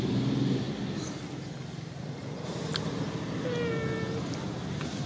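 A baby macaque gives one short, slightly falling cry a little under four seconds in. A low rumble runs under the first second.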